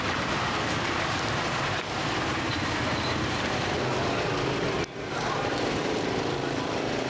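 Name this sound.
traffic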